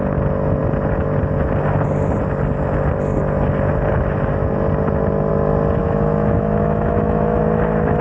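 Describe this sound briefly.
Motorcycle engine running at a steady highway cruise of about 60 mph, its pitch wavering slightly with small throttle changes, under heavy wind rush on the microphone.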